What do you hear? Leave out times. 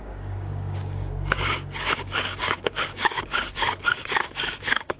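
Bow drill at work: a wooden spindle spun back and forth by a bow, rubbing in the notched hole of a wooden hearth board under a steel bearing block.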